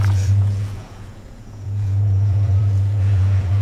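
A steady low electrical hum that drops out for about a second and then comes back, with brief paper rustling near the start as a sheet of card pages is moved.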